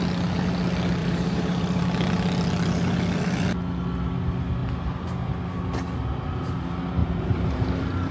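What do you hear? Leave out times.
Steady engine hum of idling motor vehicles under outdoor noise.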